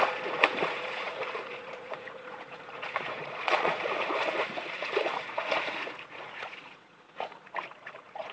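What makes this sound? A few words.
bell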